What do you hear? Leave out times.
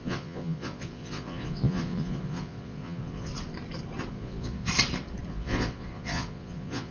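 Close mouth sounds of chewing a grilled-pork salad and raw vegetables.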